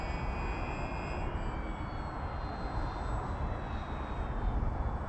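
Distant high whine of the twin electric motors and propellers of a radio-controlled Grumman HU-16 Albatross flying-boat model in flight. The whine drops in pitch about a second in as the plane passes, over a steady low rumble.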